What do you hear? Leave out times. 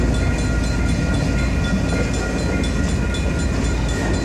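Freight train passing close by, led by Kansas City Southern diesel locomotives: the engines' rumble and the dense, steady noise of steel wheels on the rails.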